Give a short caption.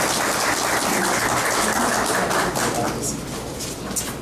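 Audience applauding.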